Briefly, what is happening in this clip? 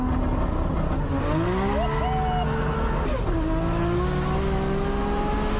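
Turbocharged 1300 hp Toyota Supra engine heard from inside the cabin under hard acceleration.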